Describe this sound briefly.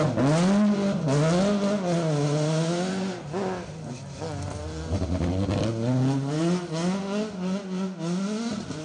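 Rally cars going past at speed in a run of short clips, engines revving hard and dropping back again and again through the gears.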